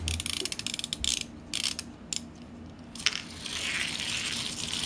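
Wooden Haba Terra Kids twirling prawn toy: a rapid run of ratcheting clicks as its pull-cord mechanism is pulled back, then about three seconds in it is let go and whirs as it spins fast on the tabletop.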